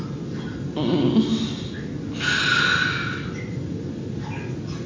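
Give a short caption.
A person breathing audibly: three short breaths or sniffs with pauses between, over a low steady background hum.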